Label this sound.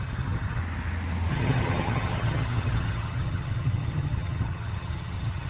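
bulldozer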